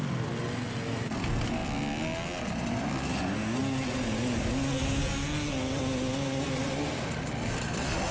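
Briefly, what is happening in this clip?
Dirt bike engines revving unevenly, the pitch rising and falling again and again, as the bikes labour to drive through deep mud.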